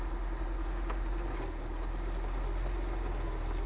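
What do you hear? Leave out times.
UAZ 4x4 engine running as the vehicle crawls along a rough forest track, with a deep low rumble and a steady drone. A few short clicks and scrapes of branches against the body stand out now and then.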